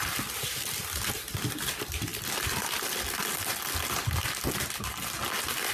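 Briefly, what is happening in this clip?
Small plastic bags of diamond-painting drills crinkling as hands handle and shuffle them, an irregular crackle.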